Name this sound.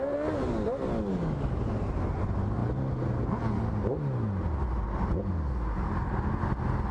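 motorcycle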